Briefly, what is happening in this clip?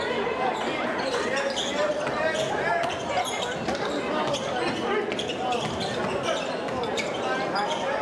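A basketball being dribbled and bounced on a hardwood court during play, as short knocks under the steady chatter of a crowd of spectators.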